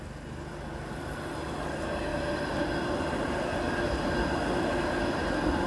Sound effects > Vehicles
A tram passing by from distance on Insinöörinkatu 23 road, Hervanta aera. Recorded in November's afternoon with iphone 15 pro max. Road is wet.
rain, tampere, tram